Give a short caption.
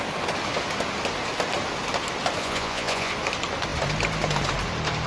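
Hailstorm: hailstones and rain pelting down on the street, cars and balcony, a dense steady clatter of countless small impacts that eases a little over time.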